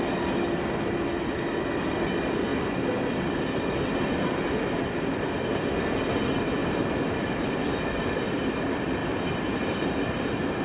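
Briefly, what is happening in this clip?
A cellulose freight train's wagons rolling past on steady wheel and rail noise.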